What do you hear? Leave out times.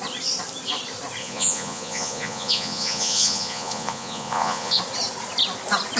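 Honeybees buzzing as they fly around the entrance of a newly installed top bar hive on orientation flights, with birds calling in the background.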